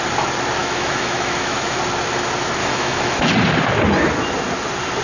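A sudden loud bang from the burning Ford F-350 pickup about three and a half seconds in, followed by a second smaller pop, each dying away in a rumble. Under it runs the steady drone of the fire engine's idling engine.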